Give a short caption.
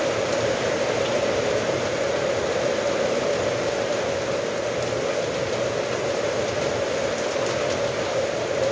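Steady rain falling, an even hiss that holds the same level throughout.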